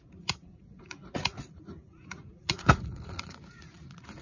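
Irregular sharp clicks and crinkling from handling camp stove gear: a plastic-wrapped solid-fuel cup and a gas lighter on a small folding metal pocket stove.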